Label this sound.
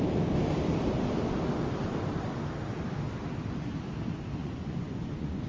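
ocean surf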